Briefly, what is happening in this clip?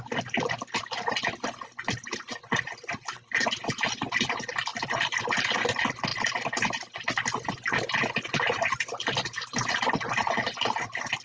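Small fountains running: water jets splashing and spattering continuously back into plastic tubs, over a steady low hum.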